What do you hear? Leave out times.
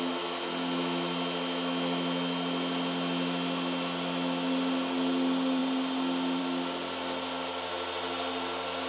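Griot's Garage 6-inch dual-action random orbital polisher running steadily, a microfiber pad working compound over car paint.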